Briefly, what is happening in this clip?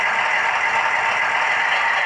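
Diesel engine sound of an H0 model Cargolink DE 2700 locomotive, played by its ESU sound decoder through the model's small speaker.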